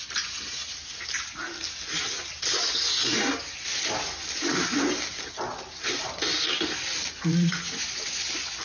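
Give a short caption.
Close-up eating sounds: wet chewing, smacking and slurping of cooked octopus tentacles, a steady run of irregular small clicks and smacks.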